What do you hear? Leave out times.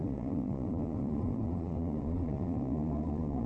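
Street ambience: a steady mix of town traffic and distant voices.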